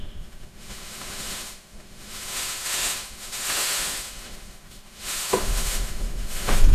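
Dry cedar limbs rustling and scraping as branches are grabbed and dragged out of a brush pile, with footsteps; near the end the branches crackle and snap, with a low thump.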